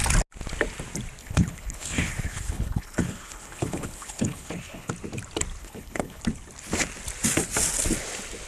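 Water lapping against a plastic kayak's hull, with many light irregular knocks and taps. There is a brief gust of wind on the microphone about half a second in.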